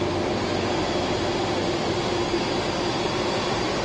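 Steady cockpit noise of a Beriev Be-200 amphibious jet in low flight over water: the constant drone of its two turbofan engines and rushing air, with a steady mid-pitched hum running through it.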